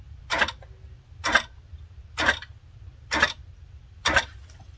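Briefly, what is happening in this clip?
Qnique 15 longarm quilting machine in slow baste mode.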